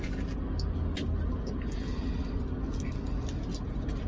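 Steady low hum of a car idling, heard inside the cabin, with one sharp click about a second in and a few faint ticks.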